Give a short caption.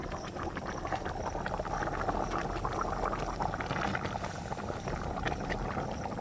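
Curry gravy bubbling in a steel wok on a gas stove, a steady crackle of popping bubbles, while whole fried chickens are laid into it with steel tongs that click against the pan.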